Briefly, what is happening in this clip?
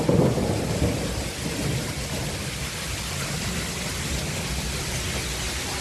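Heavy rain pouring steadily.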